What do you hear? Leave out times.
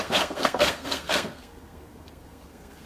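Handheld mandoline slicer.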